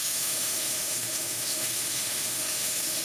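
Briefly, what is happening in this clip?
Flour-dusted beef short ribs searing in hot vegetable oil in a heavy-bottomed pan, sizzling steadily with occasional crackles.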